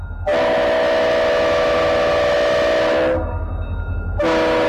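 Alabama & Gulf Coast Railway diesel locomotive's multi-chime air horn sounding a long blast and then, after about a second's pause, a shorter one, very loud at close range as the engine nears the road crossing. A low engine rumble is heard in the gap between blasts.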